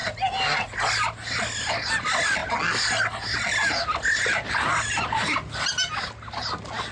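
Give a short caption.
A backyard flock of poultry calling: a steady chatter of many short, overlapping calls.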